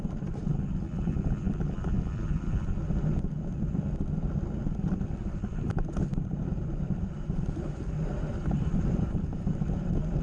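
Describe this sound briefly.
Mountain bike riding along a dirt singletrack: a steady low rumble of tyres on the trail and wind buffeting the camera's microphone.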